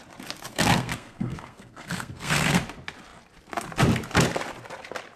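Vacuum-bagging film, flow media and peel ply being ripped and peeled off a cured composite part, several loud tearing pulls with crinkling plastic in between. It is the debagging of the part after its oven cure.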